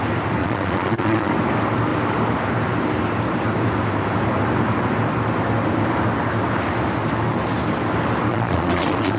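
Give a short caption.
Steady vehicle noise heard inside a car cabin: an even hiss over a low hum.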